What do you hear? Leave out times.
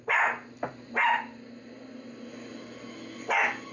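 A dog barking.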